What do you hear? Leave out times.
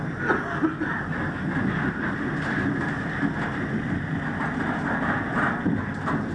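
Coal hopper cars rolling slowly along the track: a steady noise of steel wheels on rail, with a few occasional knocks.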